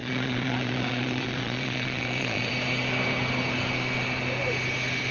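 Beach ambience: a steady even hiss of small surf washing on the shore, distant voices of people, and a constant low mechanical hum.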